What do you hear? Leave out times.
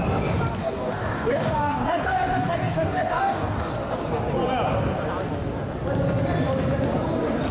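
A basketball bouncing on a hardwood gym floor and sneakers squeaking as players run, with players' and spectators' voices calling out, echoing in a large sports hall.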